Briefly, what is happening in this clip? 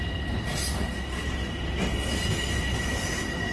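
Long Island Rail Road train wheels squealing as an electric train runs through the station switches.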